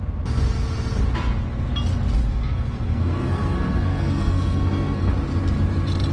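Excavator's diesel engine running steadily, heard from inside the operator's cab as a low drone, growing a little fuller about three and a half seconds in.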